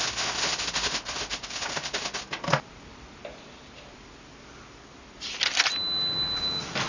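A thin plastic bin liner crackles and rustles as it is fitted into a stainless-steel pedal bin, ending about two and a half seconds in with a sharp knock. Near the end comes a short swish and a steady high beep.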